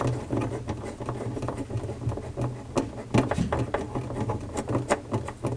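Refrigerator light bulb being twisted into its socket by hand: a stream of small irregular scratchy clicks as the bulb turns against the plastic housing, over a faint low hum.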